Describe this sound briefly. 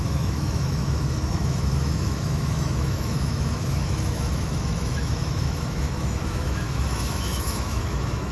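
River passenger ferry's engine running steadily, a low drone with an even rush of water and wind noise over it.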